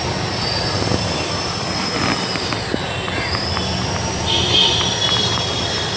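Steady outdoor ambience: a low continuous rumble with a thin high whine that sags and rises in pitch, and a single sharp click about three seconds in.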